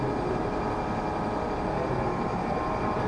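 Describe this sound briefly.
A steady loud mechanical drone runs throughout.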